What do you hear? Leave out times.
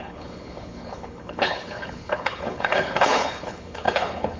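Metal bolts and flat washers clinking and a plastic toolbox knocking against its metal mounting bracket as it is set in place: a scatter of short clinks and knocks.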